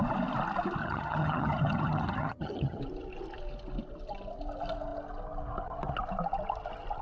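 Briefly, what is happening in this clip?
Water heard through a submerged camera while snorkeling: a steady bubbling, churning wash with scattered clicks and knocks.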